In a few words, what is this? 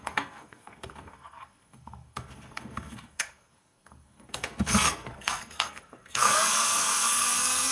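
cordless drill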